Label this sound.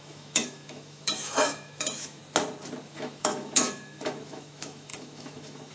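spatula stirring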